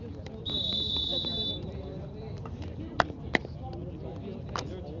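A referee's whistle blown once, a steady high tone about a second long starting about half a second in, blowing the play dead. A few sharp clicks follow later, over distant players' voices.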